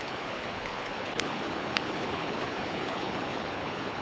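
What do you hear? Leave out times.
River water rushing in a steady, even hiss.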